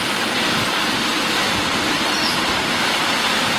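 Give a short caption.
Freight train of covered goods wagons rolling past, a steady rumble and hiss of steel wheels on the rails.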